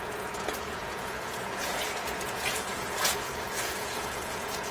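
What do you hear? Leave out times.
Sliced pork sizzling and bubbling in sauce in a stainless steel pan.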